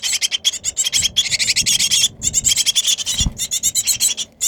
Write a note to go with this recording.
Athens, on Strefi hill, young tits' nest in a lamp post, after a few seconds, a parent bird flew in, touching the microphone. (Sony PCM D50, Primo EM172)